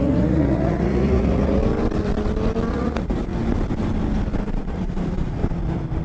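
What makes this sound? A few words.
motorcycle engine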